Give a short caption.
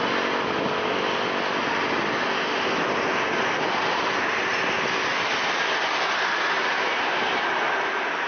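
Airbus A320 jet engines.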